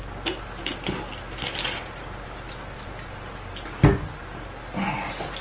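Plastic cola bottle handled on a desk: a few light clicks and crinkles as the cap is worked, then a single thump about four seconds in as the bottle is set down on the table.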